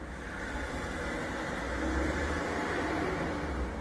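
Steady background noise, a low hum with a hiss over it, swelling slightly through the middle and easing off near the end.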